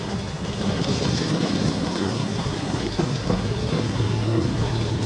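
A 15-inch-gauge miniature railway train pulling away over the rails: a steady low rumble, with a faint steady hum coming in partway through.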